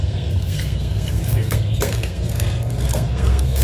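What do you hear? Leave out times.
Young kittens scrabbling on crinkly foil insulation lining a plastic crate: scattered clicks and crackles from their claws over a low rumble.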